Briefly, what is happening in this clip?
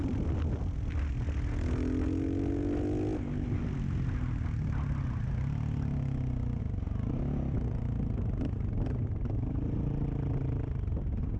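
Husqvarna SM 610 supermoto's single-cylinder four-stroke engine pulling hard, its pitch rising several times as it accelerates through the gears.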